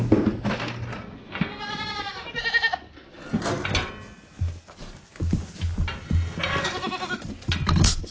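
Boer goat kids bleating several times, in quavering calls, with short knocks and thumps of goats in the metal gates and scale.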